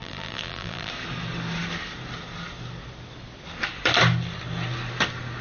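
Skateboard wheels rolling on a hard surface, then sharp wooden clacks of the board: a loud pop-and-land pair just under four seconds in, with a few more knocks after.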